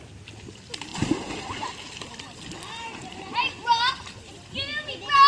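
Water splashing in a swimming pool with children's high-pitched shouts: a splash about a second in, then two bouts of shouting, the louder one near the end.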